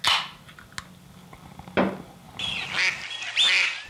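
Wild waterfowl calling: a short call just after the start, another about two seconds in, and two more close together near the end.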